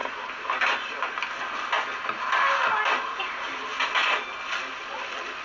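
Kitchen clatter: a handful of short, sharp knocks and clicks from metal pans and utensils being handled on a steel counter. The loudest two come about halfway through and about three-quarters through.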